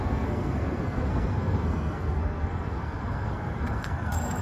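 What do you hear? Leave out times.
City street traffic: a steady low rumble of passing cars.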